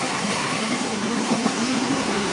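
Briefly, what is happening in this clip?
Side-loading garbage truck's diesel engine running.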